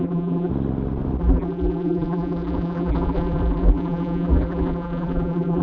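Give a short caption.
DAF XF105 truck's six-cylinder diesel through an open side pipe, cruising at highway speed with a steady deep drone over road and wind noise. The drone's pitch shifts up and down several times as the throttle changes, with a couple of short glides.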